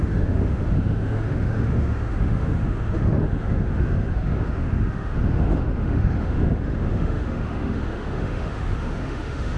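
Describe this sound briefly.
Street traffic rumble.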